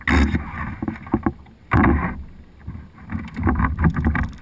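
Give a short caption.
Irregular knocks, thumps and scrapes against a plastic fishing kayak's hull as a freshly landed wahoo and gear are handled on deck.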